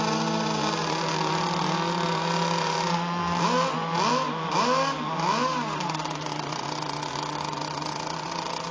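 Twin electric motors of a 6S Genesis RC speedboat running at speed across open water, a steady whine whose pitch swoops up and down in quick humps several times around the middle.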